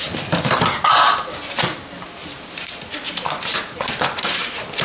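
A Boston terrier puppy and a Bernese mountain dog at play: scuffling and scratching of paws on the dog bed and tile, with a short loud bark or yelp about a second in.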